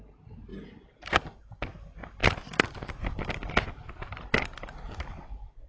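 A quick, irregular run of sharp clicks and knocks, about a dozen over three or four seconds, then dying away.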